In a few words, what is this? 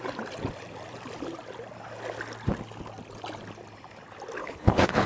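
motorboat, wading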